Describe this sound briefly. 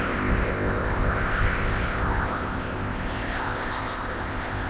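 Steady outdoor road-traffic background with a low rumble.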